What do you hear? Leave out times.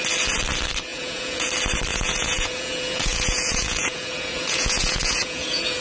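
Stick-welding arc of a 2.6 mm E6013 electrode, crackling and hissing as it burns along the joint, over a steady hum.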